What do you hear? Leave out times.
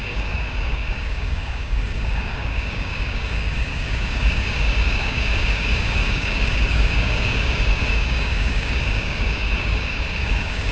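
Airflow buffeting the camera microphone of a paraglider in flight: steady wind noise with a low rumble.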